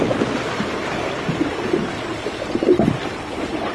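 Lake water lapping and splashing in uneven surges, the strongest about three seconds in.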